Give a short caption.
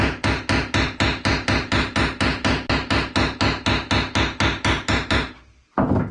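Hammer striking a grommet-setting punch to set a stainless steel grommet in sailcloth. First come a few single blows.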